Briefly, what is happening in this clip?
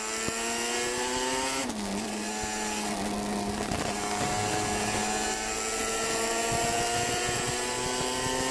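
350cc classic racing motorcycle engine pulling hard, heard from on board: its pitch climbs under acceleration and drops at each gear change, several times over. Wind rush and crackling from a damp microphone run under the engine.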